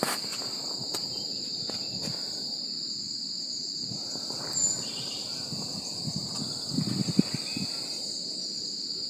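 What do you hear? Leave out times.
A steady, high-pitched insect chorus drones without a break over a low rumble, with a few sharp clicks now and then.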